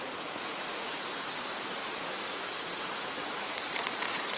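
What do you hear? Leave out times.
Steady hiss of running water in a rocky gorge stream.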